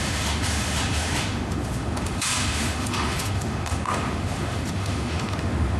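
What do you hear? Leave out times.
Plastic plugs and power cords being handled and connected.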